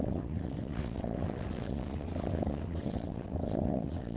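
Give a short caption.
Domestic cat purring steadily while being stroked.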